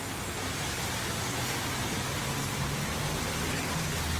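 Steady low rumble and hum in the background, with no clear event standing out.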